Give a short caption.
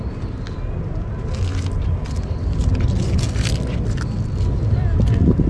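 Cat meowing a few times.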